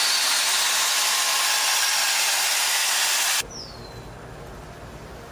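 Portable band saw cutting through brass stock, a loud steady hiss that cuts off abruptly about three and a half seconds in. After that the sound is quieter, with a low hum and two short high chirps that fall in pitch.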